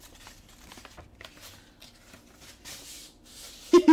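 Soft rustling and sliding of paper as the contents are drawn out of a manila envelope: scattered light scrapes, then a longer rustle about three seconds in.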